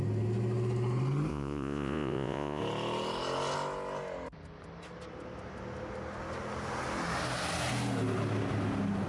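2021 Nissan Titan's 5.6-litre V8 through a true-dual exhaust with Flowmaster Super 10 mufflers and an X-pipe, its engine note climbing steadily in pitch as it pulls up through the revs for about five seconds, then breaking off abruptly. The truck then approaches and passes at speed, exhaust and tyre noise swelling to a peak and fading, before another abrupt break near the end.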